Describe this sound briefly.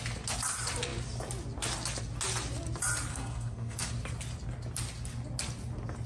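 Épée bout: irregular metallic clinks of blades and quick footsteps on the fencing piste.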